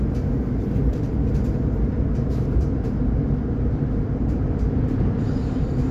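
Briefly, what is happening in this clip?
Steady ride noise inside a moving Solaris Urbino 12 hybrid city bus: drivetrain and tyre rumble with no marked changes.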